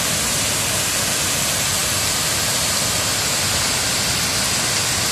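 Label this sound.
waterfall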